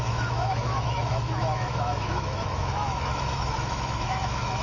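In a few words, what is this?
combine engine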